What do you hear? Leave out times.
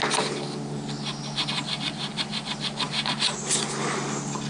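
Wood being handled and worked.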